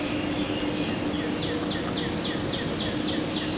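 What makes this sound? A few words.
birds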